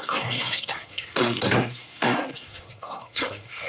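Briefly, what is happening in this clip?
Tap water running and splashing in an aluminium pressure-cooker pot as it is rinsed and scrubbed by hand in a stainless steel sink, with irregular knocks and bumps of the pot against the sink.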